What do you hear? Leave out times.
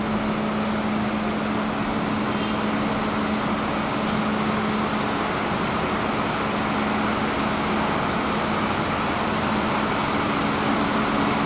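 City bus engines running at a bus station.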